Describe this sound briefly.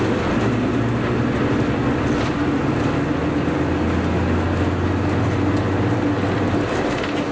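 Interior running sound of a 1998 Mitsubishi Fuso Aero Midi MK (KC-MK219JVF) city bus under way: steady diesel engine drone with road and body noise and scattered rattles and clicks.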